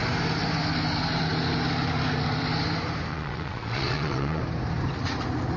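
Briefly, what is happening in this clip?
M-84 main battle tank's V12 diesel engine running steadily as the tank drives on gravel, with its tracks grinding over the stones.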